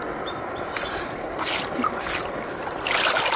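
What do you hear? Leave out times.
Water splashing as a wicker basket of vegetables is dipped and rinsed in a shallow stream.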